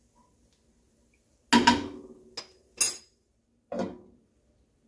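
A spoon knocking against a nonstick frying pan while vegetables are stirred, then a glass pan lid clinking as it is set back on the pan. After a quiet start there are four or five sharp clinks, the first ones loudest.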